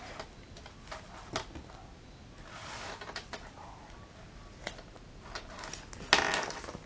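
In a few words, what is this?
zipper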